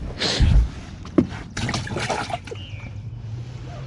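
Water splashing in irregular bursts at the boat's side as a hooked rainbow trout is brought in.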